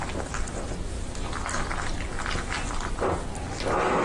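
A spoon stirring thick, gooey macaroni and cheese in a bowl: faint wet squelching with small clicks, a little louder near the end.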